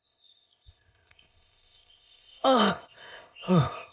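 A man's two short pained cries, about a second apart, each falling in pitch, as he is being beaten. Birds chirp steadily behind.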